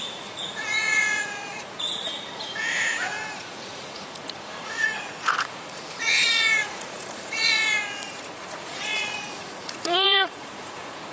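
A tabby-and-white cat meowing again and again, about seven separate meows with the loudest near the end. There is a single sharp click about halfway through.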